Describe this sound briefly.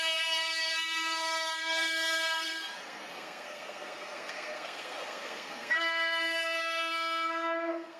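WAP-7 electric locomotive's horn sounding two long steady blasts.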